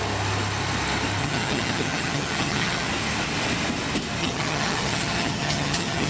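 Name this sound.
train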